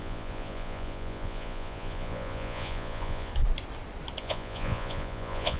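A few faint computer mouse clicks, mostly in the second half, over a quiet room hiss.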